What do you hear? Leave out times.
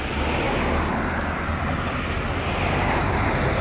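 A car passing on the road alongside.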